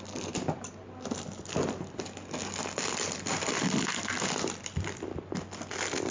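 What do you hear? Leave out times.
Courier mailer package crinkling as it is handled and turned over in the hands.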